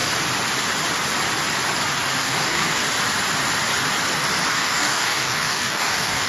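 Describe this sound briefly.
Heavy wind-driven rain pouring down in a storm, a loud steady hiss that does not let up.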